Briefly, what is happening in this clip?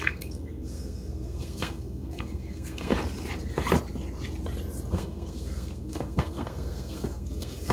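Gloved hands dipping and turning a black cat figurine in a plastic tub of liquid sealer: faint scattered clicks and knocks.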